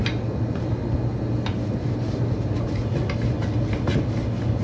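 Wooden rolling pin rolling out a paratha dough ball on a countertop with a light hand: soft rubbing with scattered light clicks and taps as the pin is pressed and moved.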